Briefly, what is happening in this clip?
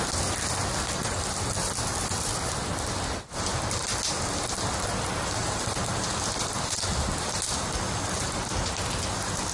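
Crackling-fire and rain ambience.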